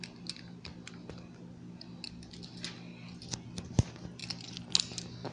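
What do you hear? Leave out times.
Handling noise from a phone held close: irregular rustles, scrapes and sharp clicks as it is moved about and rubbed against clothing, over a steady low electrical hum.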